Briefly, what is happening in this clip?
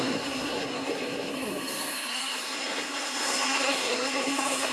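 GE Dash 9-40CW diesel locomotive's horn blowing three blasts as it approaches, the last the longest.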